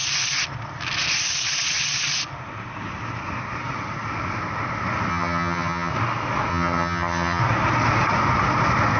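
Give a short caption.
Wind and road noise on a moving vehicle's onboard camera.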